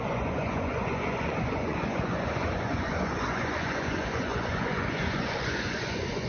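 Rough sea surf breaking offshore and washing up a sandy beach in a steady, continuous rush. Wind buffets the microphone.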